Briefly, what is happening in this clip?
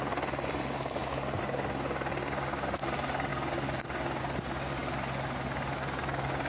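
Helicopter running steadily: a continuous deep hum of rotor and engine with an even rushing noise over it.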